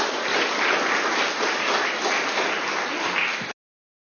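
Audience applauding steadily, stopping abruptly near the end.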